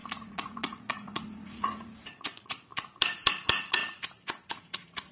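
Metal pestle pounding in a metal mortar, crushing badi with garlic and green chillies: a run of sharp metallic clinks about four strokes a second, growing louder after about two seconds.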